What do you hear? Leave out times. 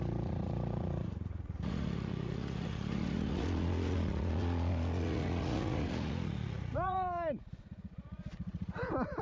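Honda Grom's single-cylinder four-stroke engine through an Arrow X-Kone exhaust, revving up and down again and again under throttle while the bike is ridden off-road over dirt trails.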